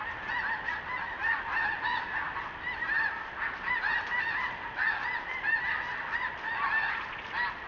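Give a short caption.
A large flock of geese calling continuously, many honks overlapping into a steady clamour.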